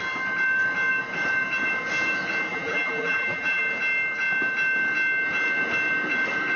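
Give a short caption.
Level-crossing warning bell ringing steadily as bi-level commuter coaches roll past with wheel clatter.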